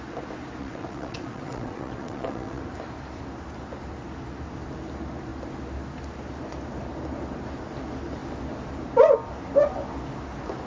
Milano, Italy - into the plastic slide
recorder put into a plastic tube, used as a slide in the amusement park for children. raining outside, recording sounds of rain and of myself when dabbing on the tube with fingers.